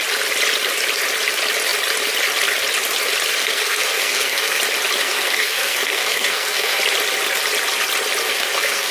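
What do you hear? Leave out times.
Small woodland stream trickling over rocks and leaves: a faint, steady water sound.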